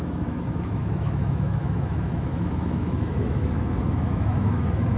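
Fishing boat's engine running steadily, a constant low drone with a light rush of wind and water over it.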